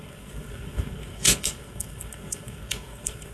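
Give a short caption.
Scattered small metallic clicks and taps from brass cabinet hinges and a small screw being handled and fastened with a small screwdriver.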